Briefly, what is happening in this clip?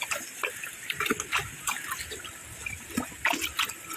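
Labrador retriever lapping water with its tongue: faint, irregular wet slurps and clicks.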